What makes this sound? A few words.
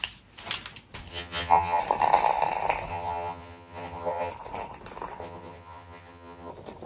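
water pouring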